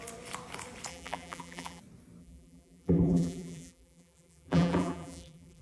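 A wire whisk clicks faintly and quickly against a ceramic bowl as batter is beaten. Then come two heavy thunks about a second and a half apart, as a wooden serving board and a bowl are set down on a table.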